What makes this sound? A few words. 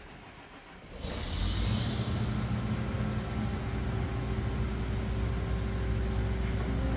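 combine engine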